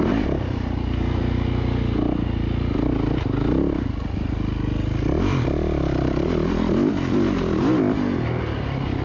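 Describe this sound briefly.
Yamaha YZ450F four-stroke single-cylinder dirt bike engine under hard riding, the revs rising and falling over and over as the throttle is opened and shut, heard from a helmet camera with wind rush over the microphone.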